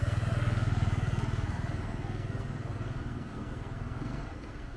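A motorcycle engine passing close by, loudest about a second in and then fading away over the next few seconds.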